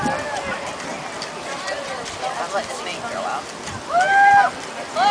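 Pony's hooves beating on the soft dirt of the arena as it canters toward a barrel, with voices around it and one loud, held call about four seconds in.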